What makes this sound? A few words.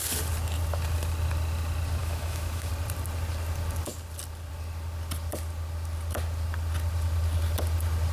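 knife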